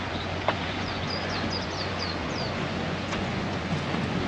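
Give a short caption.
Small birds chirping over steady outdoor hiss: repeated short, high, falling chirps in quick clusters.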